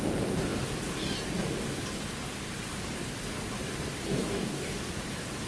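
Steady rain falling in a thunderstorm, a constant even hiss, with a low rumble of thunder underneath.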